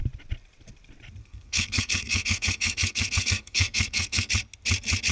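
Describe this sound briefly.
Airsoft rifle firing on full auto.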